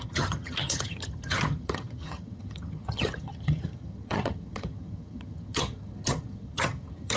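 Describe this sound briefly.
Glossy slime being pressed and poked by hand, giving sharp wet clicks and pops as trapped air bursts.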